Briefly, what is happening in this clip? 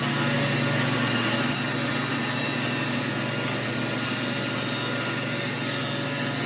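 Table saw running steadily as it rips oak boards to width, the blade's cutting hiss laid over the motor's hum.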